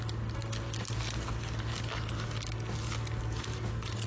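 Paper and cardstock tags of a handmade tag flip book rustling and crinkling as they are handled and turned, with scattered light clicks.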